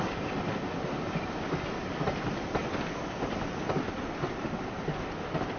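A steam-hauled train running past close by, with a steady rumble and a stream of irregular clicks and knocks from its wheels on the track.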